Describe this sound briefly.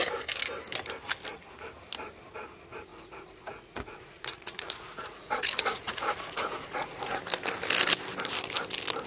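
Golden retriever panting close by, with scattered clicks and rustles.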